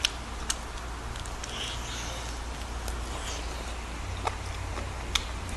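Mouth biting and chewing crispy fried chicken, with a few sharp crunches and wet mouth clicks, over a steady low background hum.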